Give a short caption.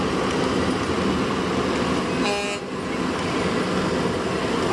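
Steady drone of truck engines running, with a few short toots of a vehicle horn.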